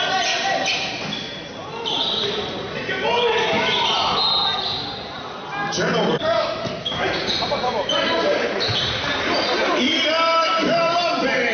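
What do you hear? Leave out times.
Basketball bouncing on a hardwood gym floor during play, amid indistinct voices of players and spectators, echoing in a large gymnasium.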